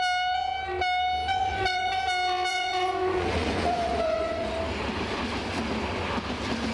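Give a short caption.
Diesel locomotive's air horn played in a fast rhythmic run of short toots with a few longer blasts, a 'horns show' by the driver.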